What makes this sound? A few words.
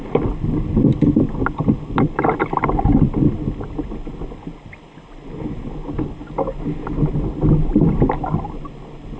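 kayak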